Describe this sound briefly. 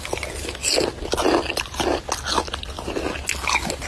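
Crisp bites into a firm fresh peach and crunchy chewing in several bursts.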